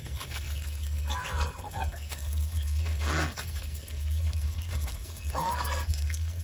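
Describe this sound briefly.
Domestic geese honking on and off.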